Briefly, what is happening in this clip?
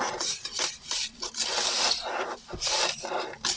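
A plastic piping bag crinkles and rustles in repeated short bursts as gloved hands squeeze and knead the crumbly bath-oil mix of bicarb and Epsom salts inside it.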